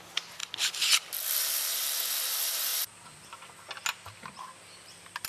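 Hand tools working on a car's throttle body while it is being taken apart: scattered metal clicks and taps. A loud, even hiss starts abruptly about one and a half seconds in and cuts off sharply about a second and a half later.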